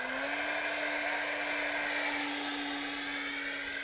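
Twin electric ducted-fan motors of a foam RC Boeing 737 model at full throttle for a hand launch. The pitch rises over the first half second, settles into a steady high whine as the plane climbs away, and eases off slightly near the end.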